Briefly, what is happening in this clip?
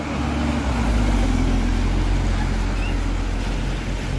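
Diesel engine of a Mitsubishi Fuso Fighter truck running as the truck drives slowly through mud.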